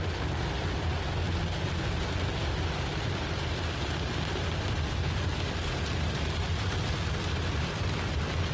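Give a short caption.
Heavy rain falling on a car's roof and windshield, heard from inside the moving car, over the car's steady low rumble on the wet road.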